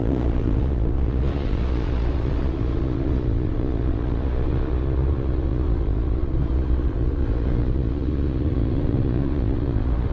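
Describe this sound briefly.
Honda X-ADV motorcycle riding at a steady speed, its parallel-twin engine running under a steady rush of wind noise.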